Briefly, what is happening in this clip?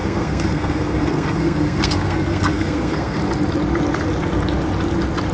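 Battered fish sizzling and crackling as it deep-fries in a large karahi of hot oil, over a steady low rumble.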